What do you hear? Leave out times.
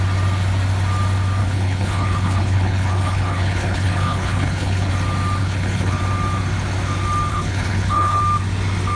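Heavy diesel road-construction machinery of an asphalt cold-milling crew running steadily.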